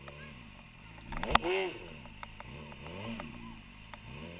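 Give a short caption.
Stunt motorcycle engine revving hard and falling back again and again under the rider's throttle, heard close up from an onboard camera.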